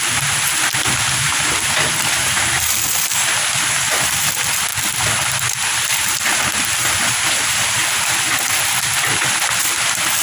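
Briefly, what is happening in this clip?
Light rain hissing steadily, with scattered small clicks and rustles as plastic strapping is pulled and tied around bamboo slats.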